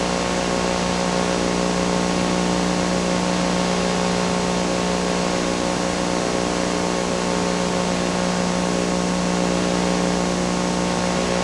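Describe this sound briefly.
Steady electrical mains hum, several tones stacked together, over a constant hiss, with no other sound.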